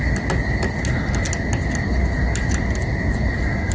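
Steady, high-pitched insect chorus with faint scattered clicks from hands working the telescope mount's azimuth adjustment bolts.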